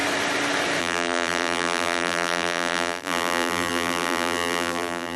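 Electric blender motor running at full speed, its small dry-mill jar grinding dry crumbs into powder: a loud, steady whirring hum. It drops out for a split second about three seconds in, then winds down near the end as it is switched off.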